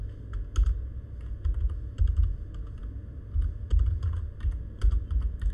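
Computer keyboard keystrokes in an irregular run of single clicks with short gaps between them, as text is deleted and retyped.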